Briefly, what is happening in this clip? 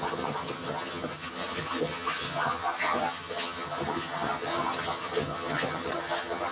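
Guinea pigs chewing lettuce close to the microphone: rapid, crisp crunching.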